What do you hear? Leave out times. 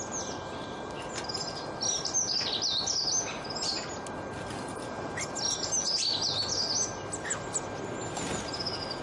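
Small songbirds singing.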